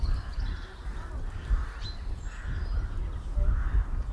St James, Avebury, UK - 047 Avebury churchyard